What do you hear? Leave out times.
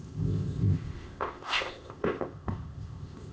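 Hands and tools knocking and scraping against a plastic holding tank and the steel frame members around it: a handful of short clicks and knocks with a brief scrape.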